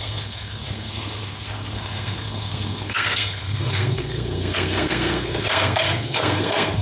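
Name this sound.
kitchenware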